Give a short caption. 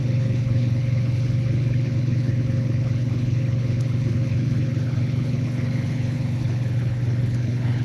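A steady, low mechanical hum at one unchanging pitch, as from a running motor or engine.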